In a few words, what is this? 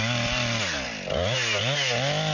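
chainsaw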